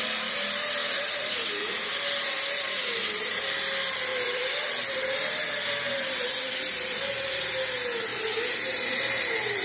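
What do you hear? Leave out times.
Air-powered sander with a 36-grit disc grinding old paint and body filler off a car's steel door panel down to bare metal, with a steady high hiss.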